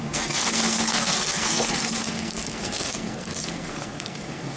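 Plastic bag crinkling and damp potting soil rustling as rubber-gloved hands dig a succulent out of its soil; a dense crackly rustle for about the first three seconds, then fainter scattered clicks and crinkles.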